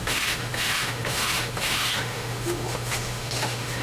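Palm rubbing a Nad's wax strip down over a hairy leg, a run of soft brushing strokes about two a second that fade out after about two seconds. This is the wax being pressed onto the hair before the strip is ripped off.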